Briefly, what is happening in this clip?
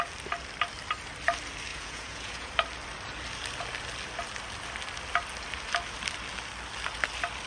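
Ground beef and onions frying in a cast-iron Dutch oven, a steady sizzle while a wooden spatula stirs and breaks up the meat. Scattered sharp clicks and pops run all through.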